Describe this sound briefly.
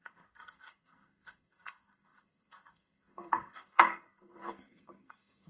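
Handling noise of wires and plastic connectors being moved and rubbed by gloved hands at the scooter's controller: scattered light clicks and rustles.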